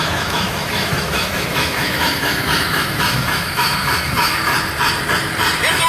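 American Flyer FlyerChief Polar Express S-gauge Berkshire steam locomotive running past, its onboard sound system giving a steady, rhythmic steam chuff with hiss, over the rumble of the train rolling on the track.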